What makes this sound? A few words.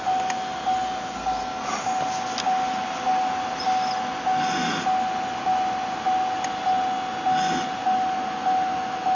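car chime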